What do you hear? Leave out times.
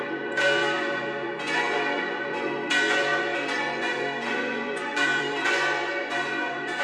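Full peal of a parish church's bells, the main four tuned D, F-sharp, A and B, ringing together. The strokes overlap in a steady, unbroken stream of ringing tones.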